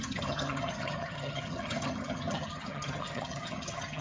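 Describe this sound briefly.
Kitchen tap running in a thin, steady stream, splashing into a stainless steel sink.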